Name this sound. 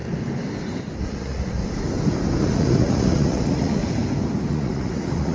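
wind and waves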